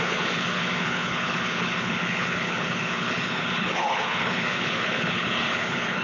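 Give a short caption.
Boat engine running steadily.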